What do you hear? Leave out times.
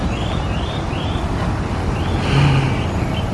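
Steady low outdoor rumble.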